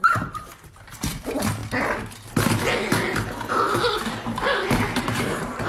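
Small dog vocalising as it wrestles a toy on a hardwood floor, with scuffling and short knocks. The sound starts about a second in.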